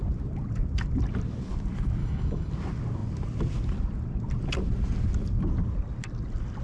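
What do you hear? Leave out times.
Wind buffeting the microphone over water lapping at a fishing kayak's hull, with three sharp taps.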